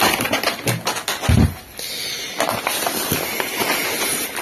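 Handling noise from a cardboard box of foam packing peanuts as a foil-wrapped firework cake is lifted out: rustling foam peanuts and crinkling foil, with a thump about one and a half seconds in.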